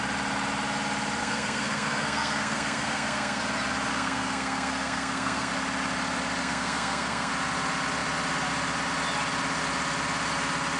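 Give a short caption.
Hahn fire engine's engine running steadily under pump load, drafting water from a pond through its hard suction hose to supply a ground monitor's stream.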